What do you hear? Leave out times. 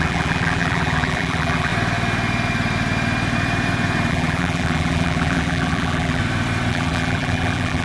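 Riding lawn mower's small gasoline engine running steadily as it drives across the grass.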